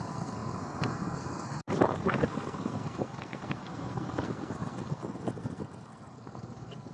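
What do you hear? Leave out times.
Motorcycle riding at a steady pace, its engine running under wind buffeting on the microphone.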